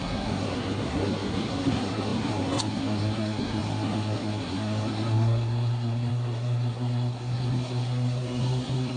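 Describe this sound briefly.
Yamaha outboard motor driving a fishing boat, its pitch stepping up a few times as the throttle opens and the boat gets onto the plane.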